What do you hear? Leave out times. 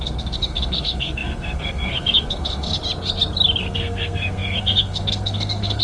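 A small grey-brown warbler singing.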